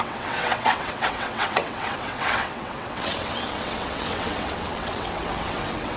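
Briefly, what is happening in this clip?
A wheel brush scrubbing a soapy car wheel in quick rubbing strokes.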